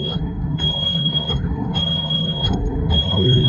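Yanmar marine diesel instrument panel alarm buzzer beeping repeatedly with the key at ON and the engine not running. Each beep is a high steady tone about three-quarters of a second long, repeating about once a second over a steady low hum.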